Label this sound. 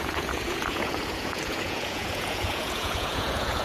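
stream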